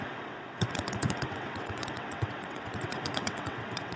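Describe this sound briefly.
Typing on a computer keyboard: irregular runs of key clicks.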